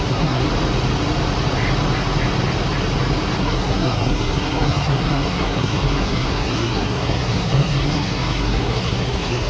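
Steady outdoor background noise with a faint low hum underneath, unchanging throughout, with no distinct events.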